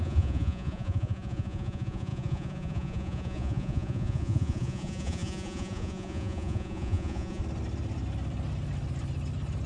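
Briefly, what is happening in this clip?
Engine of a three-wheeler cargo tempo running steadily under way, heard loud from inside its open cab, with an even rapid chugging pulse.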